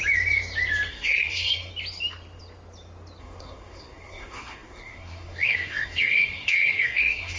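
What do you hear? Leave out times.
A songbird singing.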